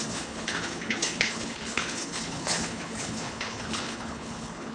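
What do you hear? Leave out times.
Small objects being handled: a string of light clicks and rustles as a fog light bulb and its packaging are picked up and worked in the hands, over a steady low hum.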